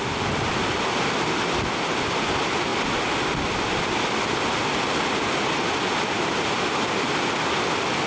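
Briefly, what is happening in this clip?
Lake water pouring over a low concrete spillway into churning white water: a loud, steady rush.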